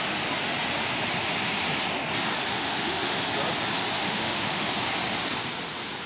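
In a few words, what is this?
weir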